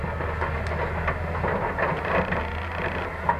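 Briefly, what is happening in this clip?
Caterpillar hydraulic excavator's diesel engine running steadily while loading coal into a dump truck, with an irregular clatter of coal lumps dropping from the bucket onto the load in the steel truck bed.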